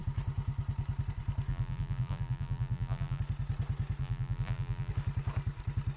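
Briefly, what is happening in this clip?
A small 150 cc single-cylinder motorcycle engine running at low revs in first gear with a steady, even pulse. It picks up and eases off a little as the throttle is opened and released.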